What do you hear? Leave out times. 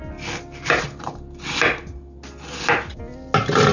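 Kitchen knife chopping on a cutting board.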